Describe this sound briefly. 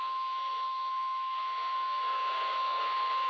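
NOAA Weather Radio 1050 Hz warning alert tone coming through a Grecom handheld scanner's speaker.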